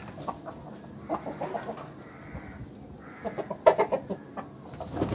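Aseel chickens clucking in several short bouts of quick calls, the loudest about three and a half seconds in.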